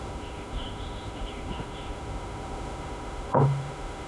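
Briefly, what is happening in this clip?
A cup set down on a wooden table.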